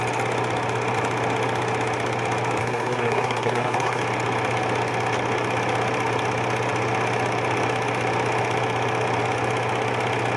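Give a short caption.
Super 8 film projector running: a steady mechanical whirr of its motor and film transport over a low hum.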